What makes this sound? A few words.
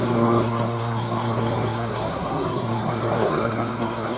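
airplane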